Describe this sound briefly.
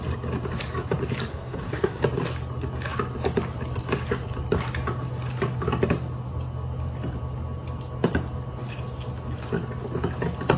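Hands mixing pieces of raw meat in a stainless steel bowl: irregular wet handling noises and small knocks against the metal bowl, over a steady low hum.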